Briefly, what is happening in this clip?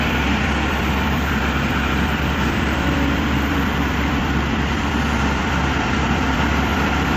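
Kobelco SK200 hydraulic excavator's diesel engine running steadily while the machine digs, a constant low engine noise without sharp knocks.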